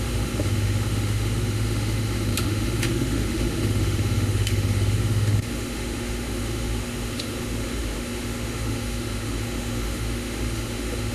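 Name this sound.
electric fan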